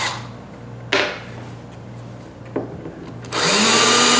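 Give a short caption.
Cordless drill-driver backing out the woofer's mounting screws from the speaker cabinet.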